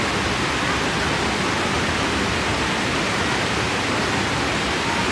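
Steady rush of water from a waterfall and the rocky river below it, an even noise with no breaks.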